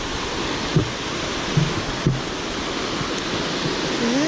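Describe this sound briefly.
Rushing water of a mountain stream, a steady even rush.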